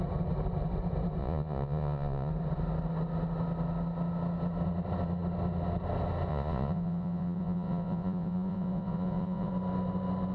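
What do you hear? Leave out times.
Motorcycle engine running at road speed under wind noise.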